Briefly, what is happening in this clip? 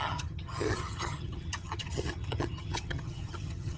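People eating chicken noodle soup: slurping noodles and chewing in short, irregular bursts, with a few sharp clicks.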